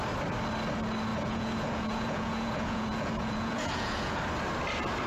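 An Amada Vipros King turret punch press cell with its LKI PR250 loading gantry running, giving off a steady machine noise. A steady hum stops about two thirds of the way through, and a couple of light knocks come near the end.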